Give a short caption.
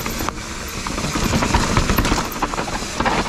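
Enduro mountain bike riding a rough dirt trail: tyres rolling over dirt and stones, the bike rattling, and scattered knocks from bumps, with wind noise on the camera microphone.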